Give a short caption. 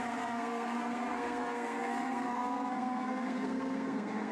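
A pack of Legend race cars at full throttle, their four-cylinder Yamaha motorcycle engines running together, several pitches rising and falling as the cars pass through the turns and down the straights.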